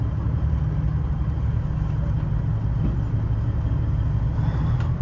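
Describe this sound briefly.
Caterpillar diesel engine of a 1986 Ford LTL 9000 truck running under way, heard from inside the cab as a steady low drone.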